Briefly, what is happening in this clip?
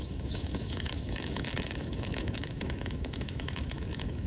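Dry conifer-twig kindling catching fire.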